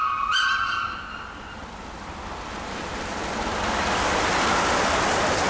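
Whistle of the steam locomotive 241P17 sounding two short blasts, the second ending about a second in, then the noise of the locomotive and its coaches passing close at speed, growing louder as the train comes by.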